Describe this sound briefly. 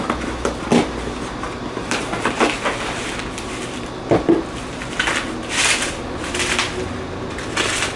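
A cardboard box being unpacked: packing tape slit and the flaps handled with a few sharp knocks.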